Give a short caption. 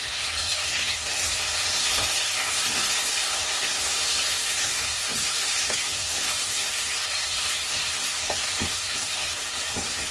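Chopped red onions sizzling in hot oil in a nonstick kadhai: a steady frying hiss.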